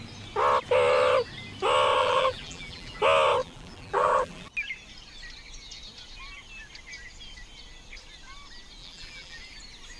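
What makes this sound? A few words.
animal calls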